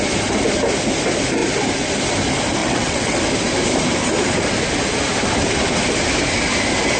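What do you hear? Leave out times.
Wagons of a long container freight train rolling past: a steady rumble of steel wheels running on the rails.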